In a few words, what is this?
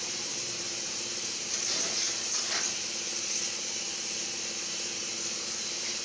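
background noise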